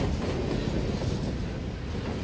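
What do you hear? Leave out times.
Freight cars rolling past close by.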